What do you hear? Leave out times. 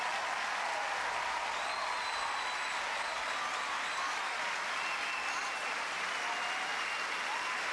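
Large theatre audience applauding, a steady sustained ovation.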